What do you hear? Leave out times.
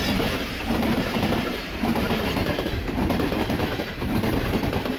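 Pakistan Railways express train passing close at speed.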